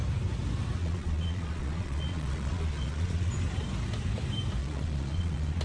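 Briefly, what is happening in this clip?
Steady low rumble of street traffic.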